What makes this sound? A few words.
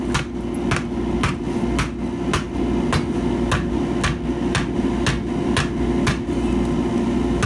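hammer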